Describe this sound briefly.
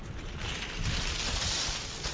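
Leaves and dry twigs rustling and crackling as someone pushes through brush on foot, many small snaps scattered through it, with uneven low rumble of wind and handling on the microphone.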